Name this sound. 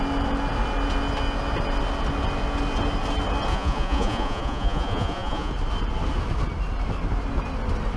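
race car engine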